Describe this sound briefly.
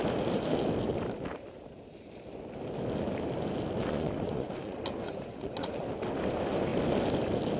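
Rushing noise of a mountain bike riding fast down a loose gravel track.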